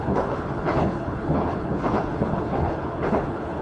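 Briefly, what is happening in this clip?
Running sound inside a KiHa 110 series diesel railcar at speed: a steady rumble with frequent clacks of the wheels over the rail joints.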